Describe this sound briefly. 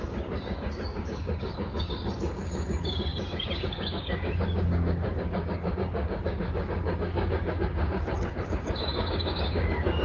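A steam locomotive hauling a train approaching along the line, its steady rumbling growing gradually louder as it draws nearer.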